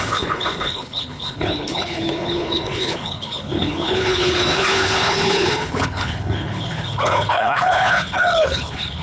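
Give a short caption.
Backyard chickens.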